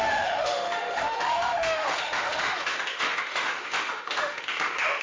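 A group of students cheering and shouting, breaking into clapping about two seconds in, with one sharp loud clap near the end.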